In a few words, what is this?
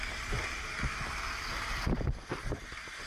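toy train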